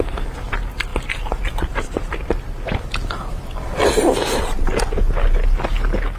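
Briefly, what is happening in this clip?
Close-miked eating: a person biting and chewing skewered food from chili oil, with many short wet clicks and smacks of the mouth.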